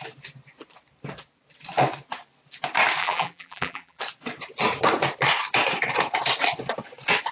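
Hockey card pack wrappers crinkling and tearing as a pack is opened and the cards handled, in a string of short irregular rustles that come thicker in the second half.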